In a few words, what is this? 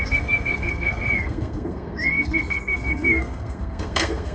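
whistle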